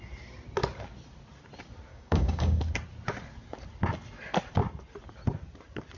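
A series of sharp knocks and taps. There is a duller, longer thump about two seconds in, and three knocks near the end come at an even pace, about two-thirds of a second apart.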